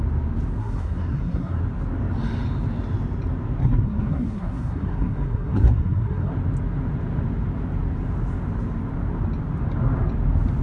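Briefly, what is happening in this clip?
Steady low road rumble heard inside a moving car's cabin.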